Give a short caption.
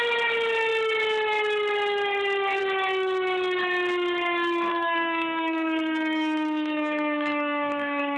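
A volunteer fire station's alarm siren sounding the call-out.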